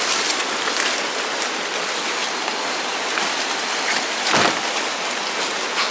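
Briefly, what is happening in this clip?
Rainforest ambience: a steady hiss from the wet jungle.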